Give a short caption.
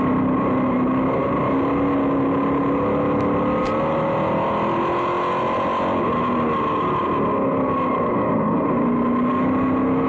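Vintage dirt-track race car's engine heard from inside the cockpit at racing speed.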